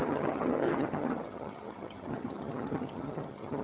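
Thunderstorm: rain falling with a roll of thunder that comes in suddenly, is loudest in the first second, then fades away over the next few seconds.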